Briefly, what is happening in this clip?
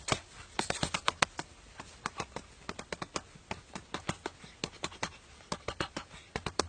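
Rapid flurries of bare fists striking a birch trunk.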